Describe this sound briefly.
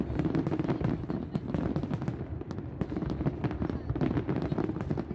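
A large aerial fireworks display: shells bursting and crackling in quick, continuous succession, with spectators' voices underneath.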